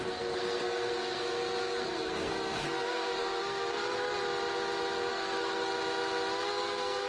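A model aircraft's motor and propeller running steadily in flight, a sustained droning whine of several tones that shifts slightly in pitch a few times, over a hiss of rushing air.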